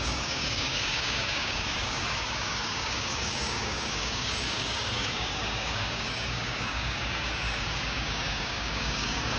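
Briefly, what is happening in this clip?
Traffic on a rain-soaked road.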